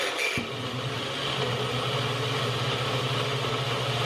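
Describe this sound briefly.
Personal blender motor running continuously, blending a kale and frozen-fruit smoothie.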